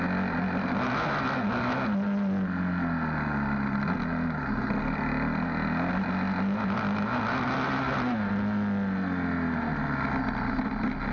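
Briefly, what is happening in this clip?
Suzuki LT-R450 quad's single-cylinder four-stroke engine being ridden hard, its revs rising and falling over and over.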